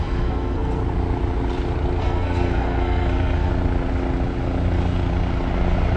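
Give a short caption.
Bell 407 helicopter approaching to land: a steady drone from its turbine and rotor.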